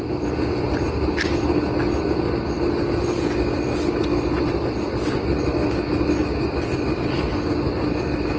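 Crickets chirping in a fast, even high-pitched pulse of about six chirps a second.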